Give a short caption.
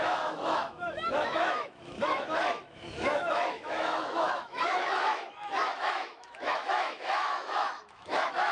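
A large crowd of men and boys chanting slogans in unison.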